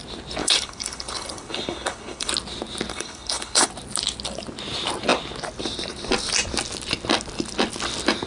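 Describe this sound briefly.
Eating sounds of a man biting and chewing chicken adobo with his hands.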